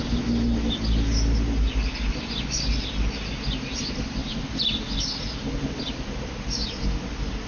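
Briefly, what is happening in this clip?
Small birds chirping over and over.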